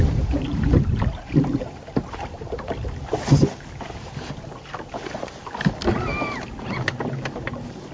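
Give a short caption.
Wind and water on a bass boat.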